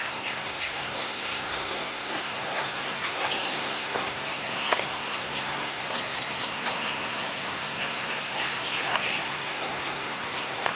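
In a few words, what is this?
stream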